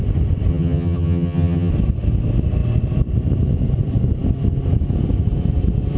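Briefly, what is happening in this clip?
Honda CBR600 F4i sport bike's inline-four engine running at highway speed.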